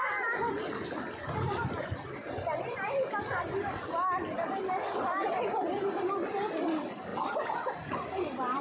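Several people's voices chattering and calling out to each other, with a louder call at the very start.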